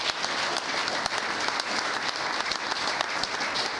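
A small audience applauding: many hands clapping at once. It starts just after a name is announced and keeps up steadily.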